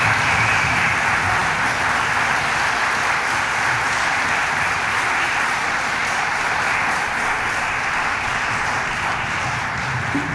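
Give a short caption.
Audience applauding after the orchestra's final chord.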